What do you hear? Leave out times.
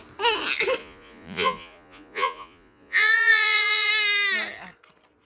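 Newborn baby crying. Scattered fussing sounds come first.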